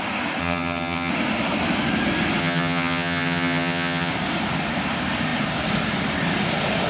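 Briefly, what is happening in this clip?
Boeing 737-800's CFM56-7B turbofan engines spooling up for takeoff.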